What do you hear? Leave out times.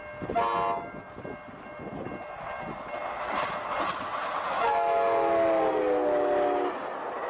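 A series of different train air horns sounding one after another, each a chord of several notes.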